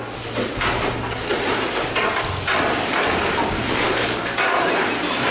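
Irregular metal knocks and scrapes as large stirring paddles work the contents of a giant metal cooking pot, over a steady low hum.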